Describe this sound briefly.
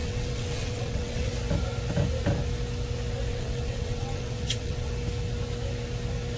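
Someone eating noodles with chopsticks from a ceramic plate: scattered light clicks of the chopsticks on the plate and chewing, over a steady low electrical hum.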